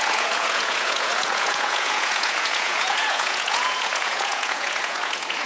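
Congregation applauding steadily, with a few voices calling out over the clapping.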